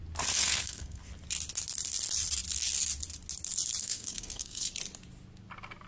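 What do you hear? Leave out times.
Marbles clicking and rolling down a wooden zigzag marble run.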